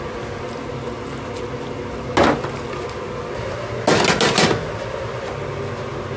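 Stainless-steel hotel pans clanking in a prep table: one clank a little under two and a half seconds in, then a quick run of four or five clanks about a second and a half later, over a steady background hum.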